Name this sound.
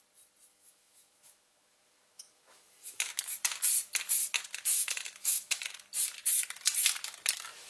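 spray can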